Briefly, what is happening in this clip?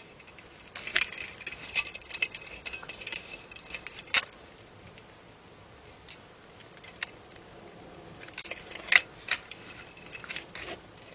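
Small metal screws and tools clicking and clinking against the metal case of a plasma tweeter as it is unscrewed and its cover taken off. The clinks are scattered.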